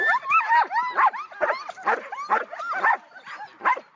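German Shepherd dog giving high, yelping barks in quick succession, two or three a second, with a short pause near the end.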